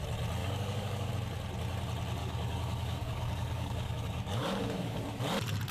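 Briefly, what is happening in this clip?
Drag-race truck engines.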